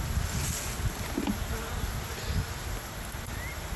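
Honeybees buzzing around an open beehive, with one buzz briefly louder about one and a half seconds in. Gusty wind rumbles on the microphone underneath.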